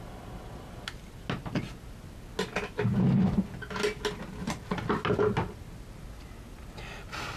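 Small hard objects handled on a tabletop: a lighter set down and a pair of scissors picked up. Light clicks start about half a second in, then a busier run of clicks and knocks with one duller thump about two and a half seconds in.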